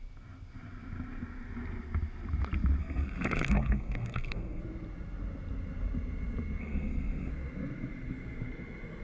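Muffled low rumble and bubbling of water in an aerated sugar-kelp incubation tank, heard through an underwater camera housing. A few sharp knocks and splashes come about three and a half seconds in.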